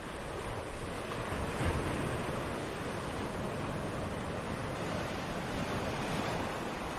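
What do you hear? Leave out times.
Small waves washing up on a sandy beach.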